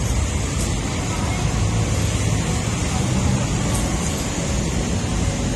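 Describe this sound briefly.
Steady city street traffic noise with a low rumble, and background chatter from people nearby.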